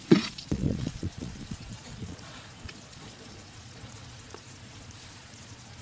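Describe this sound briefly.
Metal spatula scraping and stirring around a steel wok in quick strokes, over garlic and star anise frying in oil.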